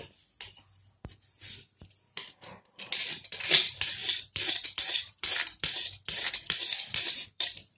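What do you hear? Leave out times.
A knife blade scraping and shaving the plastic frame of a cabin air filter in many quick, sharp strokes.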